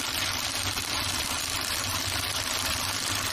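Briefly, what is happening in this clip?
Film projector running, a steady, even mechanical whir.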